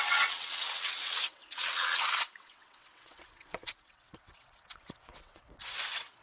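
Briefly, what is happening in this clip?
Garden hose spray nozzle jetting water onto a Kawasaki lawn mower engine, rinsing off degreaser, a steady loud hiss.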